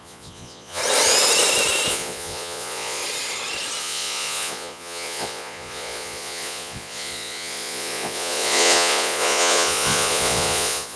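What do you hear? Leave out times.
Traxxas 1/16-scale Mini E-Revo electric RC truck driving hard on loose dirt: a high electric-motor whine that rises and falls in pitch with the throttle, over the hiss of tyres scrabbling and spraying dirt.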